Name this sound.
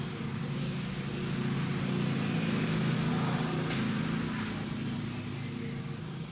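mechanical hum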